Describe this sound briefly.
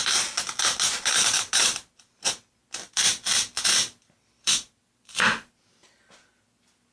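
A cheap hand-held wheel glass cutter scoring a quarter-inch-thick mirror along a clamped straight edge.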